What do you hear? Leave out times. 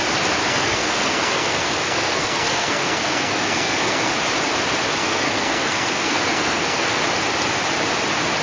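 Heavy monsoon rain falling steadily, with runoff pouring off the edge of a roof.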